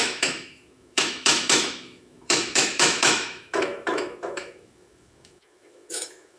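Hand tools knocking on the metal of a forklift engine: a run of sharp metallic knocks with short ringing, in quick groups of two to five, then a few fainter ones near the end.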